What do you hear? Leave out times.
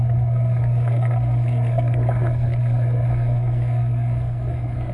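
Steady low machinery hum heard underwater in a boat's seawater holding tank, muffled, with a few faint clicks.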